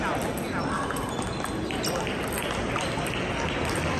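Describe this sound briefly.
Table tennis balls clicking sharply and irregularly off bats and tables, from a rally and from the many neighbouring tables, over the steady chatter of a busy hall.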